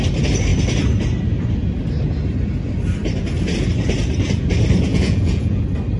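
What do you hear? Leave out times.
Freight cars rolling past on jointed track: a steady low rumble with scattered wheel clicks.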